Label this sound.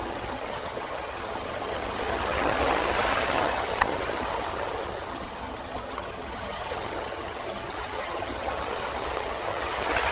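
sea waves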